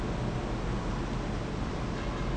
Soundscapes > Urban
250806 102402 PH Travelling in LRT through Manila
Traveling in lRT (light rail transit) through Manila (binaural, please use headset for 3D effects). I made this binaural recording while travelling in LRT (light rail transit) through Manila (Philippines), from Redemptorist – Aseana station to Carriedo station. First, one can hear the train ariving, then, while i'm inside, passengers chatting, the train doors opening and closing, the buzzer when the doors close, voices announcements, and more. At the end of the file, I exit from the train, and while I’m walking, one can hear the atmosphere of the train station, and a police siren in the street. Recorded in August 2025 with a Zoom H5studio and Ohrwurm 3D binaural microphones. Fade in/out and high pass filter at 60Hz -6dB/oct applied in Audacity. (If you want to use this sound as a mono audio file, you may have to delete one channel to avoid phase issues).
ambience, atmosphere, binaural, buzzer, children, doors, field-recording, horn, kids, LRT, Manila, men, noise, noisy, passengers, people, Philippines, police-siren, soundscape, train, voices, women